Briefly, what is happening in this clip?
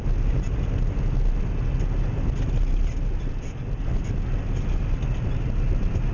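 In-cab sound of a 2000 Ford F-650 flatbed tow truck cruising at highway speed: its Cummins ISB 5.9-litre inline-six diesel running steadily under road and tyre noise. Frequent light ticks and rattles sound throughout.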